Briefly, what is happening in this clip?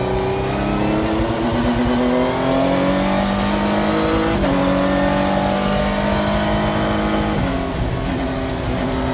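Renault RS01 race car's twin-turbo V6 heard from inside the cockpit at speed. The engine's pitch climbs hard and drops sharply at each gearchange, over and over, as the car accelerates and brakes around the circuit.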